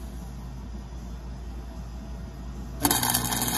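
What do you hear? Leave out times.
Harbor Freight welder's arc crackling in four bursts.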